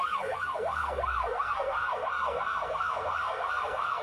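Ambulance siren in a fast yelp, its pitch sweeping up and down about four times a second, loud and close. It cuts off suddenly near the end.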